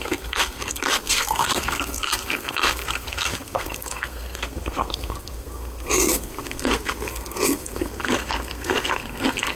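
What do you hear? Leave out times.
Close-miked eating.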